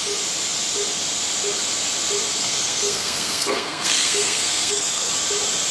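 A steady hiss of operating-room equipment during laser bronchoscopy, with a short gap about four seconds in. A patient monitor beeps evenly under it, about once every 0.7 seconds.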